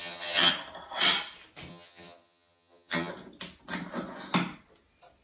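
Metal workshop tools being handled on a steel bench plate: two sharp, ringing metallic clinks about half a second in, then the steel cylindrical fixture scraping and sliding on the plate, ending in a knock.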